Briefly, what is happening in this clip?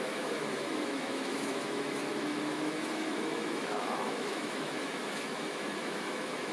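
Steady running noise of a train heard from inside the carriage: an even rumble and hiss with faint sustained tones that slowly drift up and down in pitch.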